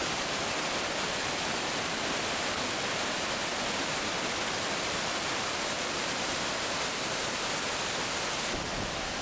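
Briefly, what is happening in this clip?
Låtefoss twin waterfall: the steady rush of heavy falling water and the white-water river below it, an even roar with no breaks.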